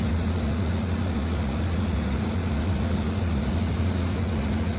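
A steady low hum with a hiss beneath it, unchanging throughout.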